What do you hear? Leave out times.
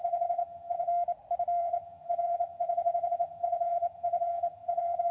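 Morse code (CW) from a QRP Labs QCX-mini CW transceiver: a single beep tone keyed on and off quickly in dots and dashes, spelling out a CQ call.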